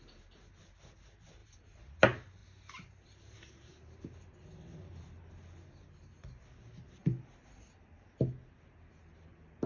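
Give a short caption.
Wooden rolling pin rolling out bread dough on a silicone baking mat: a soft rubbing, with sharp wooden knocks of the pin against the mat and worktop.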